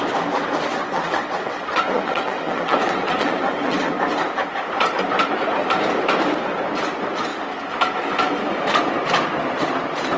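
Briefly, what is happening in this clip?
GWR 2251 class 0-6-0 steam locomotive No. 3205 working toward and past, its rhythmic exhaust beats growing steadily louder as it nears. As the coaches go by, their wheels click and clatter over the rails.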